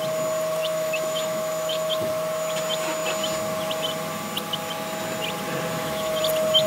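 Young Welsummer–Buff Orpington cross chicks peeping: many short, high, falling peeps scattered irregularly, faint, over a steady hum.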